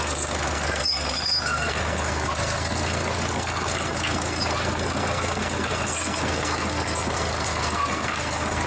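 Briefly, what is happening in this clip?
Small Caterpillar crawler dozer's engine running at a steady speed as the machine crawls along.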